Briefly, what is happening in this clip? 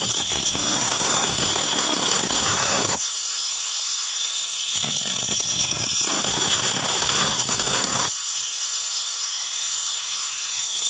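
Electric angle grinder cutting a groove into the grinding stone of a flour mill (atta chakki): a steady high motor whine throughout.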